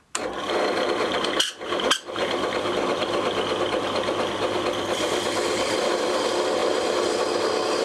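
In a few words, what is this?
drill press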